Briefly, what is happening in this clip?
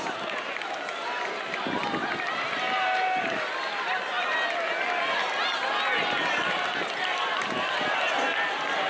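Spectators along the track shouting and cheering on passing runners, many voices overlapping without clear words.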